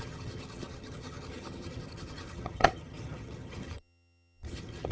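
Dry powdered seasoning being shaken in a plastic tub, a steady scratchy rustle. Two sharp knocks of the tub come, one near the middle and a louder one near the end, and the sound cuts out for about half a second just after four seconds.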